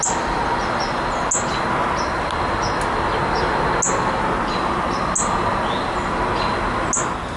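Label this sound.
cardinal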